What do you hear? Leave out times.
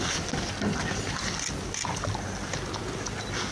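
African wild dogs tearing and chewing at a young impala carcass: faint, scattered crunches, rips and clicks.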